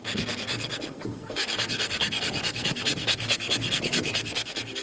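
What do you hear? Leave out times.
Handsaw cutting through a wooden board.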